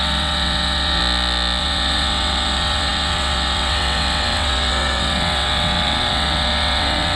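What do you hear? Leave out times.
Electric straight-knife cloth cutting machine running steadily, its reciprocating blade cutting through a thick stack of fabric layers.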